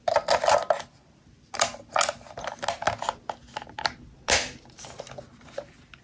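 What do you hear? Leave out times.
Olympus Trip AF 30 DX compact film camera being handled: sharp plastic clicks and scraping as its battery door and film back are worked and a 35 mm film cartridge is fitted. The sounds come in short bursts with quiet gaps.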